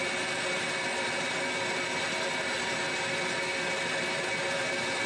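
Workshop dust collector and fan running together: a steady rushing noise with several constant tones in it, unchanging throughout.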